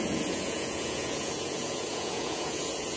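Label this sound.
pressure washer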